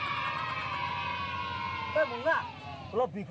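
A person's voice holding one long note that falls slightly for about two seconds, then breaking into short voice sounds that swoop up and down.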